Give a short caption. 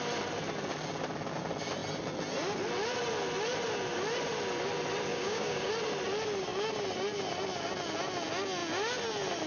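Stationary motorcycle engine revved hard and loud.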